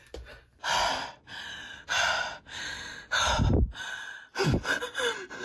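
A woman breathing hard and fast, winded from dancing: loud gasping breaths in and out, starting about half a second in. The loudest breath comes about three and a half seconds in, with a low thud.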